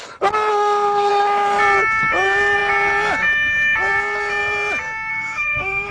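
A siren: a held wailing tone that dips and comes back about every second and a half, with a second, higher steady tone joining about two seconds in.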